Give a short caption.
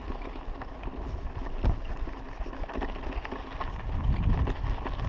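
Mountain bike rolling over a rough dirt track: tyres crunching on sand and gravel.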